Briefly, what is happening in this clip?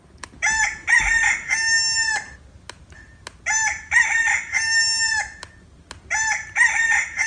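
Recorded rooster crowing played back through a laptop speaker.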